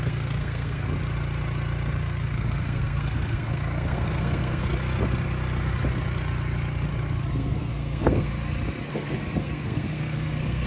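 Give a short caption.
Small engine of an open off-road vehicle running steadily as it drives over a dirt track.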